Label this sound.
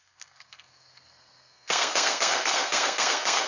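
rifle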